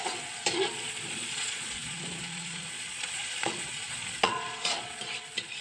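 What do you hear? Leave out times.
Sliced garlic, shallots and chillies sizzling in hot oil in a wok while a long metal spatula stirs them, scraping and knocking against the pan a few times; after some of the knocks the wok rings briefly. This is the spice base being sautéed before the tempeh goes in.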